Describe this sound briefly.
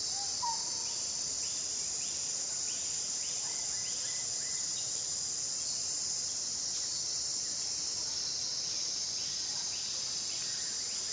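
Insects droning steadily at a high pitch.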